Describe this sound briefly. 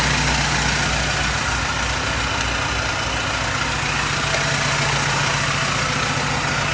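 BMW E90 320i's four-cylinder engine idling steadily, a low even hum.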